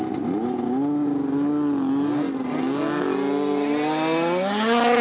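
Snowmobile engine running at high revs while a sled skims across open water. Its pitch climbs about half a second in, holds, then rises again near the end.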